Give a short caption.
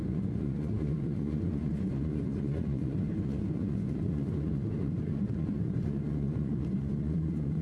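Cabin noise of a Boeing 767-300 at takeoff: its jet engines run at takeoff thrust through the runway roll, liftoff and initial climb, heard inside as a loud, steady, low rumble.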